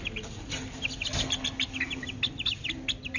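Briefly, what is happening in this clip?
Month-old chicks peeping in fast trilling runs of short high calls, with a few knocks now and then.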